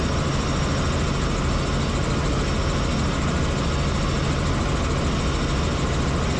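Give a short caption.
Helicopter in flight: engine and rotor give a loud, steady drone with a strong low hum.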